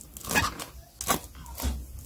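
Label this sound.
knife cutting vegetable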